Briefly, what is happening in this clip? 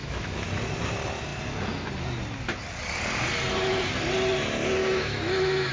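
A column of motorcycles riding past at close range, engines running and revving unevenly, with horns sounding several times.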